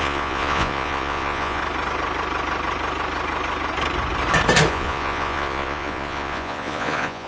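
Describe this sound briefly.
Tractor engine running steadily with an even low pulse, for a model tractor pulling a cultivator through sand.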